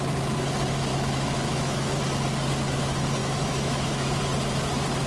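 Robinson R44 helicopter in steady cruising flight, heard from inside the cabin: its six-cylinder Lycoming piston engine and rotor make an even, unchanging drone with a strong low hum under a wash of noise.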